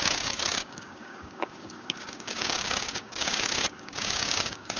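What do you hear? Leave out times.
A toothbrush scrubbing small plastic puzzle pieces in soapy water, in repeated short bursts of brushing with brief pauses between them.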